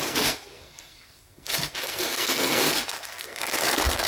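Clear plastic garment bag crinkling as a bagged piece of clothing is lifted out of a box and handled. It comes in short spells, starting up again after a hush of about a second near the start.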